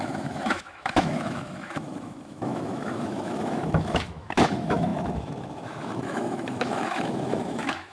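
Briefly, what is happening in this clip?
Skateboard wheels rolling on asphalt, with several sharp clacks of the board striking the ground, about four in all, spread through the run.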